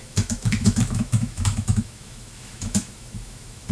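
Typing on a computer keyboard: a quick run of keystrokes lasting about a second and a half, then a few single clicks.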